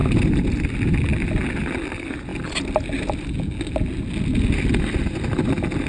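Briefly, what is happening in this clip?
Mountain bike ridden along a snowy forest trail: a steady low rumble of wind on the microphone, mixed with the tyres and rattling bike.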